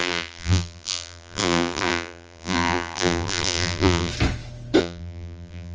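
Metal baking sheet of chicken going into an electric oven: a run of clanks and knocks as the pan slides onto the rack and the oven door shuts. A low steady hum sets in about four seconds in.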